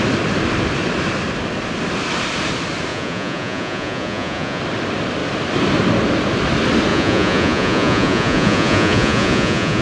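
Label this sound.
ocean waves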